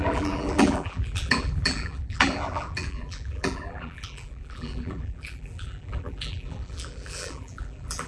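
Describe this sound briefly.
Steel spoons and chopsticks clinking and scraping against ceramic bowls and a metal tray as two people eat, scattered irregular clicks throughout. Chewing and slurping of food come between the clinks.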